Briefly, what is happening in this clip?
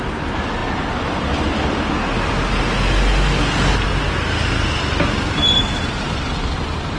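Road traffic passing along a city street.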